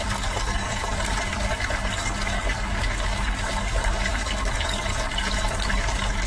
bad freienwalde/oder: kurfürstenquelle - the city, the country & me: fountain
fountain
the city, the country & me: december 31, 2014
Bad Freienwalde (Oder), Germany, 31 December, ~15:00